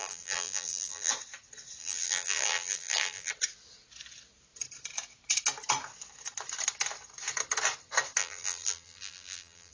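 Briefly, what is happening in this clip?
Irregular clicks, taps and scrapes of pliers and plastic lamp parts being handled and fitted together.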